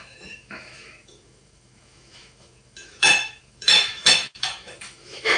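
Knife and fork clinking and scraping on a plate as a fish cake is cut, with four or five short sharp clinks in the second half.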